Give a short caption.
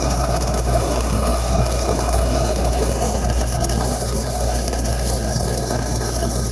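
Stick-welding arc crackling steadily as a root bead is run on a pipe joint, over the steady drone of an engine running.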